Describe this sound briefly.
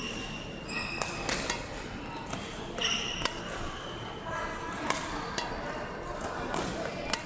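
Badminton rackets hitting shuttlecocks again and again in a multi-shuttle feeding drill, with quick footsteps on the court, and voices in the background.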